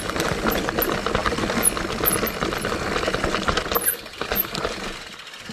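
Santa Cruz Heckler mountain bike riding down a rough forest trail: tyre noise over dirt with a dense run of rapid rattling knocks from the bike. It eases off and goes quieter about three and a half seconds in.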